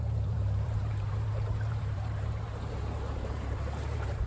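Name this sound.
ocean surf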